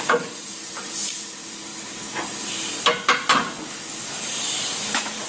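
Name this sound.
wrench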